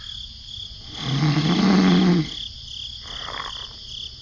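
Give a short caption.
Cattle mooing: about five separate lowing calls, two short ones early.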